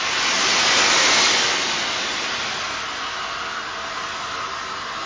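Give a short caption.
Steam hissing from the LNER A3 Pacific steam locomotive Flying Scotsman as it vents a thick cloud of steam.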